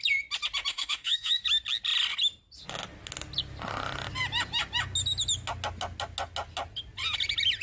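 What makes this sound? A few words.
myna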